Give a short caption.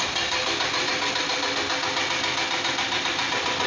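Diesel engines of hydraulic excavators running as they dig rock, with a rapid, even pulsing.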